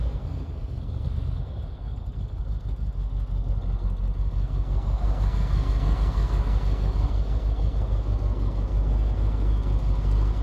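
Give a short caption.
1978 Chevrolet C65 grain truck engine idling steadily, heard close at the open engine bay.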